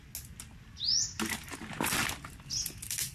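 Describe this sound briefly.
A bird chirping over and over.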